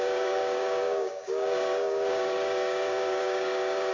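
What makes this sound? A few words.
steam whistle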